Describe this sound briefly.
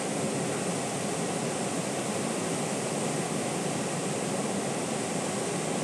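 Waterfall running steadily: an unbroken rush of falling water.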